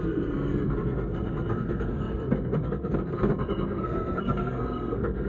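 BMW rally car's engine heard from inside the cabin, pulling hard on a snowy stage, its pitch rising and falling with throttle and gear changes. Scattered sharp clicks and knocks are heard over it.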